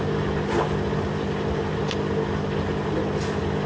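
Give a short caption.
A steady low electrical or mechanical hum.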